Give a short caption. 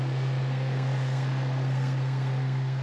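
Small open boat's motor running steadily at cruising speed, with water rushing along the hull and repeated splashes as the bow slaps through the waves, plus wind buffeting the microphone.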